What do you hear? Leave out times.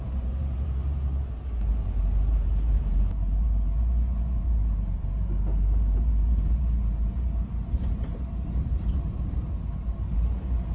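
Low, steady rumble of a double-decker bus's engine and running gear, heard from inside the moving bus.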